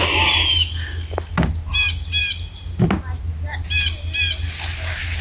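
A bird calling in the background: two short runs of quick repeated calls, about two seconds and four seconds in. A few faint sharp clicks fall between the runs.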